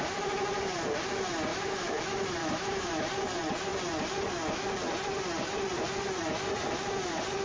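Motorcycle engine revved over and over in an even rhythm, about one and a half blips a second, its pitch dipping and climbing again with each blip.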